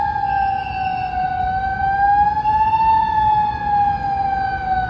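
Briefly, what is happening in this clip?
Fire apparatus siren in a slow wail.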